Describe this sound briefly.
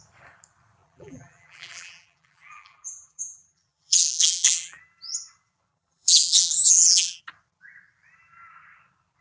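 Birds chirping in forest, short high calls repeating on and off.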